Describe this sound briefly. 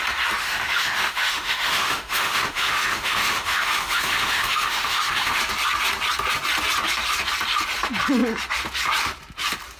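A cat digging in a plastic litter tray, a rapid, continuous scratching and raking of granular litter and the tray.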